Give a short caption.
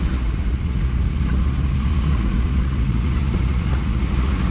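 A motorcycle engine running steadily under way, with a heavy low wind rumble across the microphone from riding speed.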